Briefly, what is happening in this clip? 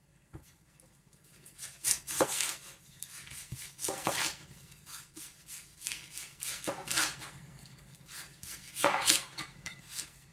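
A steel cleaver shredding cabbage against a wooden cutting board.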